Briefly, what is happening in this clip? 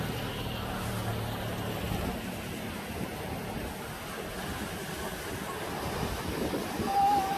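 Ocean surf: big waves breaking and rushing steadily onto the shore.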